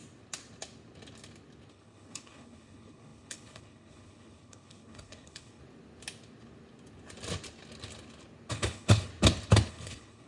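Handling a plastic zip-top bag of frozen fruit at a kitchen counter: scattered light clicks and crinkles, then a quick run of sharp knocks and clatter for about three seconds near the end.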